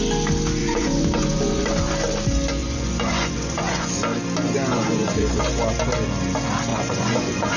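Raw ground beef being kneaded and mixed by hand with an egg-and-milk mixture and a breadcrumb spice mix in a foil pan. It makes a busy, irregular run of small wet clicks and squishes.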